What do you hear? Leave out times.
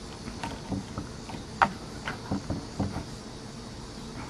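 A small cardboard knife box and the brass pocketknife inside it being handled, giving scattered light taps, clicks and rustles.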